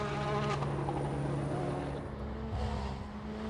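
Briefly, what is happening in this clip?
Rally cars' engines revving hard as they pass on a special stage. The pitch climbs and drops back again and again as the drivers shift gears and lift off for corners.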